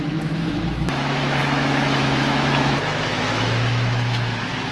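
Off-road rig engines running as they drive through a shallow creek crossing. The engine note shifts in pitch a few times, about a second in and again about three seconds in, over the wash of water churned up by the tyres.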